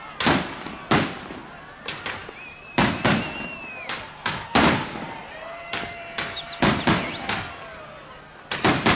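Fireworks going off: an irregular series of sharp bangs, about two a second, with thin whistling tones gliding between some of them.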